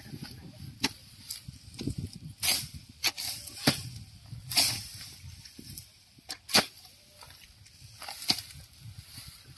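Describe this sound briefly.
Hoe blades chopping into soil and clumps of dry grass.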